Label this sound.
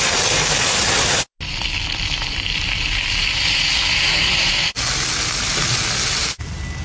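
sizzling food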